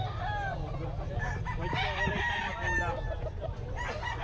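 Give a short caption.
Many gamecocks crowing and clucking at once, their calls overlapping.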